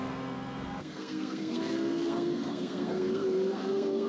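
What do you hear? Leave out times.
Touring car engine heard from inside the race car's cabin, revving up through the gears with a sharp drop in pitch at each change and falling away under braking. The sound changes abruptly a couple of times as the onboard view cuts to another car.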